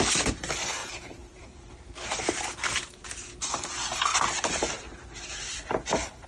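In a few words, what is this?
paper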